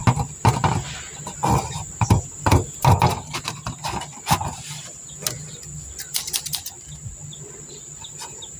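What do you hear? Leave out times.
Handling noises of a slime-filled rubber balloon being snipped with scissors and squeezed: scattered light clicks and crackles.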